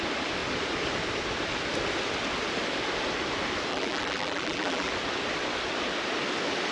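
Steady rushing noise of a flowing mountain creek.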